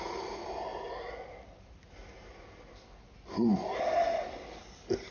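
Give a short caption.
A man's breathy straining: several long, noisy exhales and gasps one after another.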